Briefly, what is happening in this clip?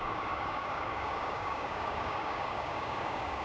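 KiHa 32 and KiHa 54 diesel railcars running through a station at speed without stopping.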